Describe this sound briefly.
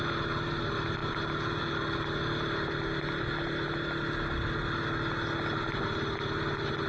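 Honda Rancher four-wheeler's single-cylinder four-stroke engine running at a steady speed on a trail ride, with scattered light clicks and rattles.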